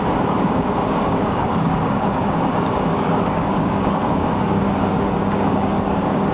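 Road and engine noise inside the cab of a U-Haul truck driving at highway speed: a steady rumble with a constant low hum.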